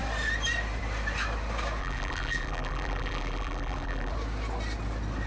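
Steady low engine drone of airport ramp equipment such as the belt loader, with a few short clicks and squeaks in the first two and a half seconds.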